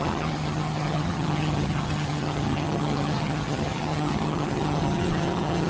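A distant engine running steadily, an even low drone that holds without changing pitch.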